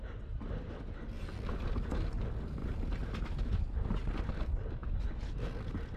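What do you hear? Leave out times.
Mountain bike riding fast down a rough dirt trail, recorded on the rider's camera: a constant rumble of wind buffeting the microphone, with frequent irregular clicks, knocks and rattles from the bike and tyres over the rough ground.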